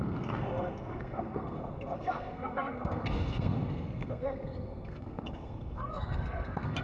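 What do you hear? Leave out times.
Indoor volleyball rally: the ball is struck by hands and forearms several times.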